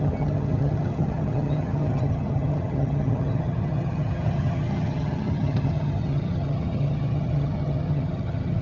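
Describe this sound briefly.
Crawler bulldozer's diesel engine running steadily as the machine works across muddy ground.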